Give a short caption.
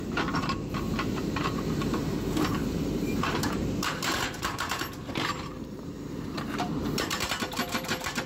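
Hydraulic breaker on a JCB 3DX backhoe loader hammering its chisel into the ground and concrete at the base of a pole, in rapid bursts of blows with the machine's engine running between them.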